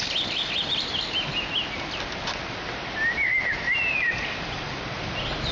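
Small songbirds chirping: a quick run of short up-and-down chirps in the first couple of seconds, then a warbling phrase around the middle, over a steady background hiss.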